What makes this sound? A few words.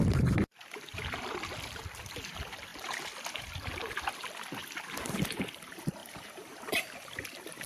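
kayak paddle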